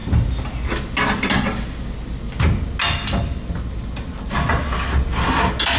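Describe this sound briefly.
Kitchen utensils and dishes being handled.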